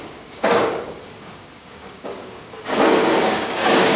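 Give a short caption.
Canvas tearing along a cut circle as it is pulled and slit away from its backing, in long ripping strokes.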